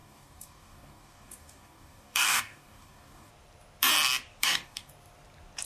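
A strand of rattan cane pulled through the woven cane lattice of a chair seat: three short scratchy rasps, one about two seconds in and two close together around three and a half to four and a half seconds in, with a few light clicks near the end.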